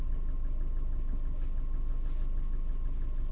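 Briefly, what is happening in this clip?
Car engine idling steadily.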